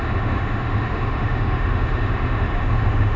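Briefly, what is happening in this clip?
Grumman Tiger's four-cylinder Lycoming piston engine and propeller running steadily on a landing approach, a low, even drone with a constant buzz above it.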